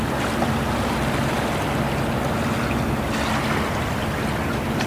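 Harbour ambience: a boat's engine drones steadily and low under the rush of moving water, with a few faint splashes or ticks.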